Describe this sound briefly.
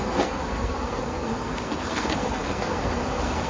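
Swarm of honey bees buzzing in a steady drone of many wings.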